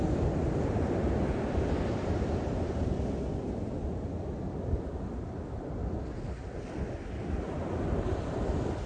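Ocean surf breaking and washing up a sandy beach: a steady rushing wash that eases off in the middle and swells again near the end as another wave breaks.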